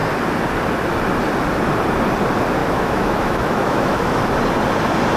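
Steady, even rushing outdoor background noise with no distinct events.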